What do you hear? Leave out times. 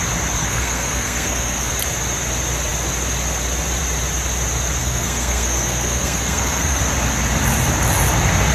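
Road traffic on a main road.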